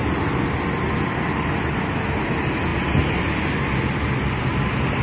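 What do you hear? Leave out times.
Steady roadside traffic noise: the low engine rumble of a Mercedes-Benz OH-chassis intercity coach moving away down the road, with other vehicles on the road.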